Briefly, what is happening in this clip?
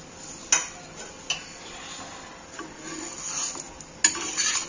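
A spatula knocks and scrapes against a hot tawa griddle, five or so sharp taps, over light sizzling as a jaggery flatbread roasts.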